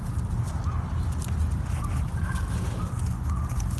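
Chickens giving short, soft peeping calls again and again, with light rustling of dry leaves and a low steady rumble.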